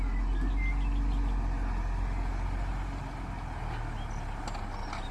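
Heavy diesel dump truck engine running steadily with a deep, even sound and no revving.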